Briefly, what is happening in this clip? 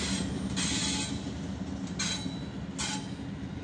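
Freight train passing close by: the Norfolk Southern AC44C6M diesel locomotive's engine drones and fades as it moves off.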